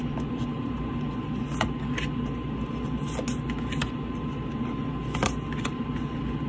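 A deck of tarot cards being shuffled by hand, with a few soft card clicks every second or two over a steady low hum.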